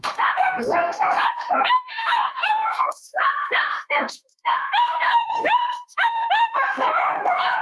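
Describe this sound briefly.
Cavalier King Charles spaniels barking and yipping in play: a rapid, almost unbroken string of loud barks.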